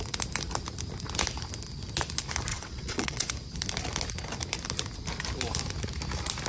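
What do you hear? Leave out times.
Crackling wood fire: irregular snaps and pops of burning logs over a low, steady rumble of flames.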